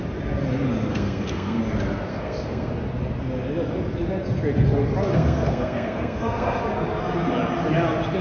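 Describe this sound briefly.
Indistinct voices of several people talking, blurred together and echoing in a large rotunda.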